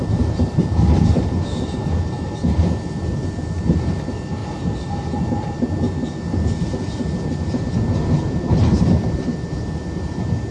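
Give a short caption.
Wuppertal Schwebebahn suspended monorail car running along its overhead steel track, heard from inside the car.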